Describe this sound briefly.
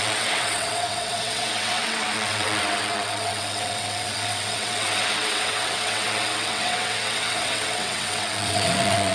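Small radio-controlled model helicopter spooling up.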